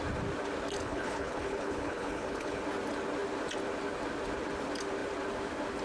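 Hand-eating sounds: fingers squishing and mixing rice with curry gravy on a steel plate, with a few short sharp clicks, over a steady low hum.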